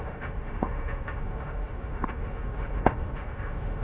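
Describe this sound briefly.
Tennis ball struck by racquets during a singles rally.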